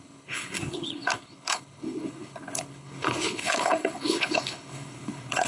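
Metallic clicks and clacks of a .577 Snider carbine's breech being worked as a cartridge is loaded by hand: a handful of sharp clicks at irregular times, some in small clusters.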